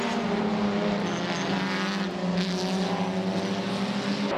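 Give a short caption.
A pack of GT300 and Toyota GT86 race cars running through a corner one after another, many exhausts overlapping. The engine notes rise and fall as the cars brake and accelerate past.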